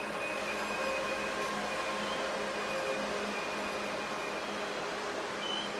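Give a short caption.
DB ICE high-speed electric train passing through a station: a steady rush of wheels and air, with a low hum and a high whine from its electric drive.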